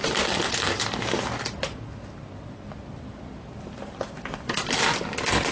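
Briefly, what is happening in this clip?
Plastic bag of shredded cheese crinkling as it is handled, in two spells of rustling.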